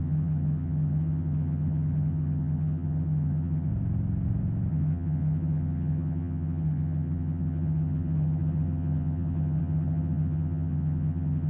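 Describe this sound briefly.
Harley-Davidson Road King Classic's 96-cubic-inch V-twin with Rush Big Louie mufflers running under way, its pitch climbing slowly.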